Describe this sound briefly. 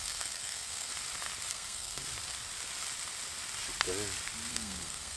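Sliced onion and red pepper frying in oil in a square steel pan over a campfire, the vegetable base of a shakshuka, with a steady sizzle.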